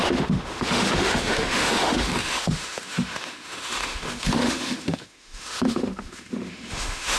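Handling noise of a plastic chair being pulled out of a fabric pop-up ground blind: scuffing in dry leaves and rustling, with a few knocks, the sharpest about five and a half seconds in.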